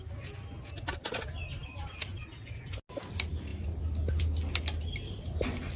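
Scissors snipping through boiled pork intestine: a scattered series of small sharp clicks over a low steady rumble.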